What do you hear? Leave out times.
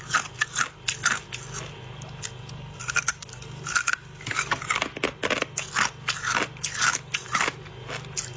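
Flaky freezer frost being bitten and chewed in crisp crunches, coming in clusters with short pauses, along with fingers scraping frost off a frost-covered humidifier. A steady low hum runs underneath.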